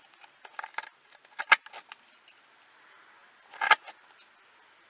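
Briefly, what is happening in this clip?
White plastic fringe paper punch pressed down on a strip of cardstock, clacking sharply as it cuts the fringe.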